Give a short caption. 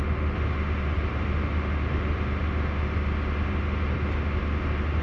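Steady road and engine noise inside a vehicle's cabin at highway cruising speed.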